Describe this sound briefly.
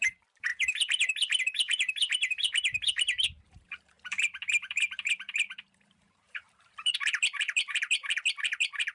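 Yellow-vented bulbul (trucukan) calling.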